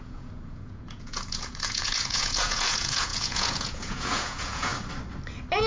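Trading-card pack wrapper crinkling and rustling as it is handled and opened, starting about a second in and going on in rapid crackles until just before the end.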